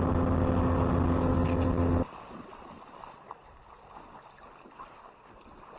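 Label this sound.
boat motor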